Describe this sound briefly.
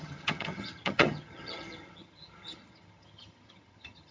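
A metal protein feeder banged at irregular intervals by an aoudad ram's horns and head: sharp metallic clanks with a short ring.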